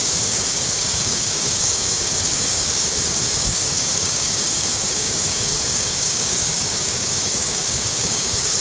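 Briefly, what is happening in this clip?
Water pouring over a river weir and churning in the white water below: a steady rushing hiss that never breaks.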